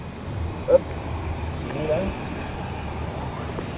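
A short exclaimed 'up!' about a second in and a brief murmured voice a second later, over faint, low, steady background noise.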